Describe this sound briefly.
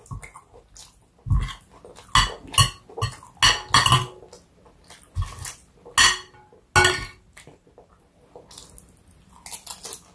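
Metal knife and spoon clinking and scraping on a plate while eating, a string of sharp separate clicks, some ringing briefly, with close-miked chewing between them. The clinks come in two busy spells with a quieter stretch in between.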